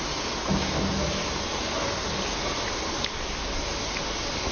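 Steady rushing noise, even and unbroken, with no clear tone or rhythm.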